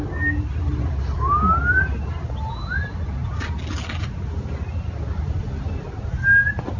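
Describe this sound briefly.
A sheepdog handler's whistle commands to a herding dog: three short level whistles.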